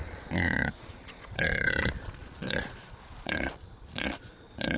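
Pigs making short calls at a fence, about one a second.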